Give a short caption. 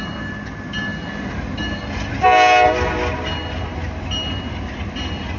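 Diesel locomotive air horn sounding a multi-note chord.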